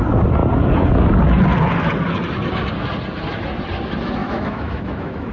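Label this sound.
jet aircraft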